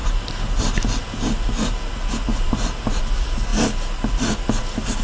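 Pencil scratching on paper in many short, irregular sketching strokes, faint.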